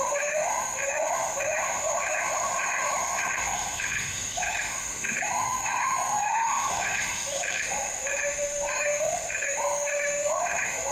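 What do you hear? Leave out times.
Tropical rainforest insect chorus.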